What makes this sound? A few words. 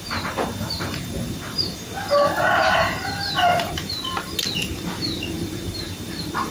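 rooster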